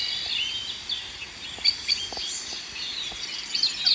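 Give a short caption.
Many birds chirping and calling over one another in a dense, high-pitched chorus that goes on without a break.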